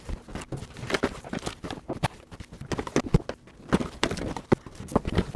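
Irregular light clicks, taps and rustles of plastic-packaged toiletries being lifted out of a cardboard box and set aside.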